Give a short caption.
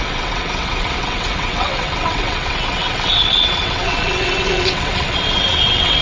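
Road traffic running over a steady low rumble, with vehicle horns tooting briefly now and then.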